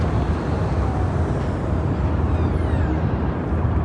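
Steady rumble of distant city traffic, with a faint high-pitched squeal that slides down in pitch about two seconds in.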